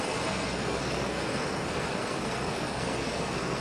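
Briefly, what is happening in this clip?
Airbus A320 jet engines running.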